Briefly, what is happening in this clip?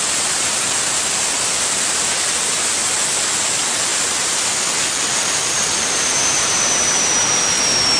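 Lockheed L-1011 TriStar auxiliary power unit, an ST6L-73 twin-shaft gas turbine derived from the Pratt & Whitney PT6, running loud and steady with a dense rushing noise and a high whine.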